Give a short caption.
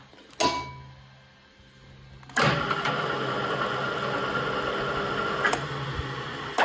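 EFI FC1201 geared-head drill press with a three-phase motor, being stopped and restarted: its running dies away after a sharp switch clack.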